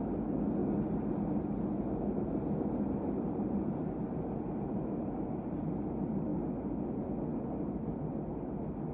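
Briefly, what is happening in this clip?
Steady running noise of a Cleveland RTA Breda light rail car, heard from inside the car: wheels rumbling on the track with the motors under it, and a faint steady high-pitched whine.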